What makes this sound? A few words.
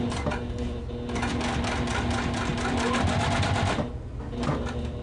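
sewing machine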